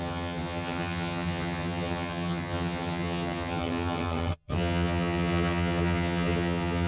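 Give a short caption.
Steady rushing noise of a swollen river in flood.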